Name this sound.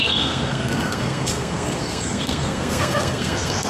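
bird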